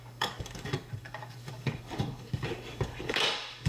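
An in-wall speaker being pushed by hand into a drywall cutout so its spring-loaded dog legs snap in: scattered clicks and rubs, with a louder scrape about three and a half seconds in and a knock just after.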